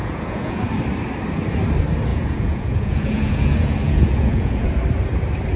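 Road traffic: a motor vehicle's engine hum passing, over a steady low rumble of street noise.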